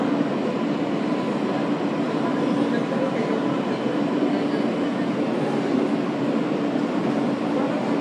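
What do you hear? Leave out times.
Inside an R143 subway car slowing to a stop at a station platform: a steady running rumble with a constant hum underneath and no sharp knocks or squeals.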